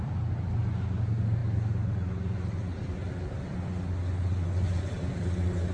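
An engine running steadily: a low, even rumble with a constant hum.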